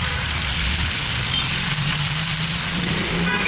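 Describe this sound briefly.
Grated-potato pakoras sizzling quietly and steadily in shallow oil in a frying pan as more are dropped in.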